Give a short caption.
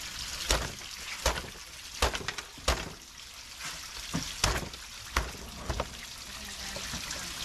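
Cleaver chopping fish on a cutting board: about a dozen sharp knocks at uneven intervals, over trickling water.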